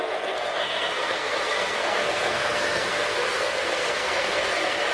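Three-rail O-scale model freight cars rolling past close by on metal track, a steady rolling rattle of their wheels.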